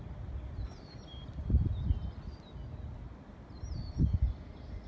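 Outdoor ambience: small birds chirping now and then, with a few brief low rumbles.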